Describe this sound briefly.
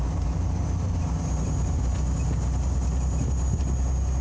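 Scania OmniLink CL94UB city bus heard from inside while it drives: the engine's steady low drone, with road and tyre noise and a thin high whine.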